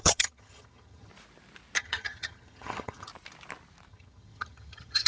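Handling noises: a quick run of sharp clicks and knocks at the start, then scattered light taps and rustles.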